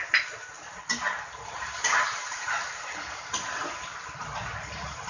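Metal spatula scraping and knocking against a kadai as onions and capsicum in sauce are stirred, with a few sharp clinks over a steady frying sizzle.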